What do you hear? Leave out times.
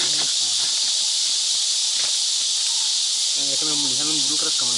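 A steady, high-pitched insect chorus drones without a break.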